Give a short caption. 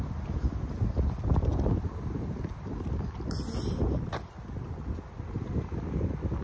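Wind buffeting the microphone outdoors: a gusting low rumble that rises and falls.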